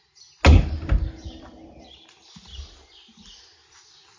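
A car door, the BMW 635i's, being shut with a single heavy thud and a short metallic ring, followed by a softer knock. Birds chirp faintly throughout.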